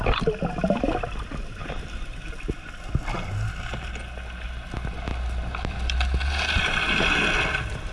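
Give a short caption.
Water sloshing and gurgling against a boat's side, with scattered knocks.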